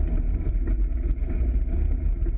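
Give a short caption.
Polaris RZR side-by-side's engine running as it drives a rough dirt trail, its pitch rising and falling with the throttle over a heavy low rumble.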